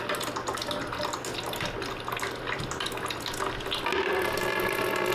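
Water trickling from a cut copper supply pipe into a plastic bucket, with light metallic clicks as fittings are handled on the pipe. About four seconds in a sharper click, then a steady hum joins the trickle.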